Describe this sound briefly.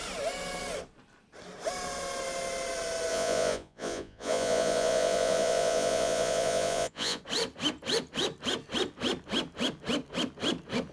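Cordless drill-driver running in bursts as it drives into plywood and wood.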